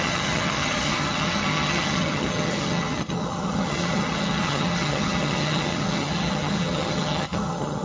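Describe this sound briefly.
Airbus A319's CFM56 turbofan engines running at taxi power: a steady jet whine over a low hum.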